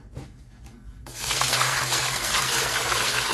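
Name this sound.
running water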